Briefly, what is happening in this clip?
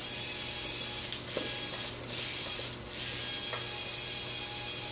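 A servo of a Blade 400 RC helicopter buzzing and chattering nonstop.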